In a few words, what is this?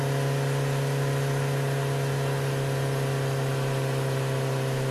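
scooter engine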